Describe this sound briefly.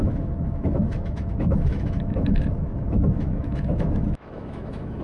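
Small diesel passenger train running, heard from inside the carriage: a steady low rumble with irregular knocks and clatter from the wheels on the track.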